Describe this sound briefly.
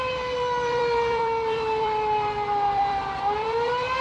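Fire truck siren wailing in slow cycles.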